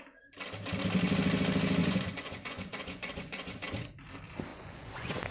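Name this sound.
sewing machine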